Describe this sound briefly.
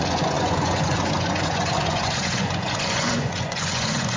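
Engines of passing street traffic.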